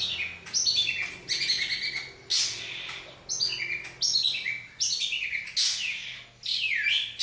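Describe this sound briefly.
Caged long-tailed shrike (cendet) singing: a continuous run of quick, sharp chirps and short chattering phrases with barely a pause.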